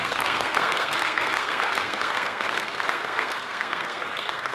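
A room full of guests clapping, loud and dense, easing off slightly toward the end.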